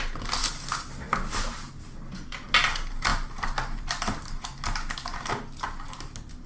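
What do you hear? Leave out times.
Hands unwrapping and opening a sealed trading card box: crinkling plastic wrap and quick clicks and taps of cardboard.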